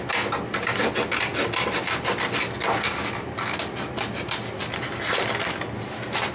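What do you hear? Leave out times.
Small scissors snipping through a sheet of scrapbook paper to cut out a rounded shape, in many quick irregular snips mixed with paper rustling.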